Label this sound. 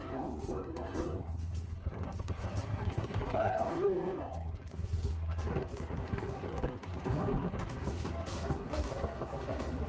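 train horn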